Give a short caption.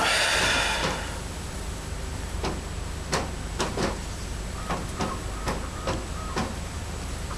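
Light clicks and taps of a metal main bearing cap and a plastic squeeze bottle being handled while assembly lube is applied to the bearing shell.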